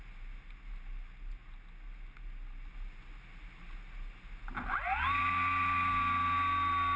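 Wind rushing over a radio-controlled Kyosho Stratus 2000 motor glider as it glides with its propeller folded, then nearly five seconds in its electric motor starts: a quick rising whine that levels off into a loud steady whine as the folding propeller opens and spins.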